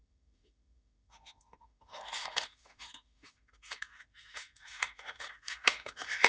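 Plastic packaging crinkling and rustling as it is handled and unwrapped by hand, with a few sharp clicks. It starts about one and a half seconds in.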